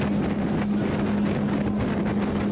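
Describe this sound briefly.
Motorboat engine running steadily at cruising speed, a constant droning note, with wind buffeting the microphone throughout.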